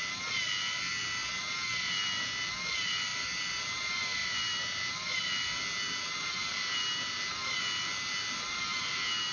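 Two LEGO EV3 servo motors running at full speed, turning plastic gears that drive a drawing arm: a steady high whine with a faint regular wavering.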